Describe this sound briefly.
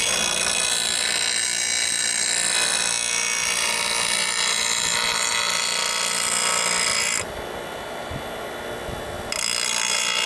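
Steel lawn mower blade held at an angle against a running 6-inch bench grinder wheel, a loud, harsh grinding hiss as the cutting edge is sharpened.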